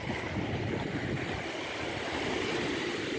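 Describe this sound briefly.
Small bay waves lapping and washing up onto a sandy shore, swelling and easing, with some wind on the microphone.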